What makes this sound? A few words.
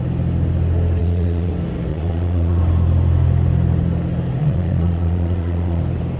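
machine hum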